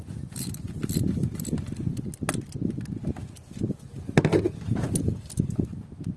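Scattered clicks and rattles of hoses and plastic fittings being handled and unclipped on a diesel engine, over a low, uneven rumble.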